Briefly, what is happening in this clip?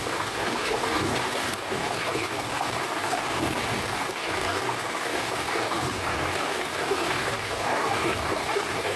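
Water gushing steadily from a bamboo pipe spout into a shallow stream, splashing over a split bamboo tube being rinsed under it.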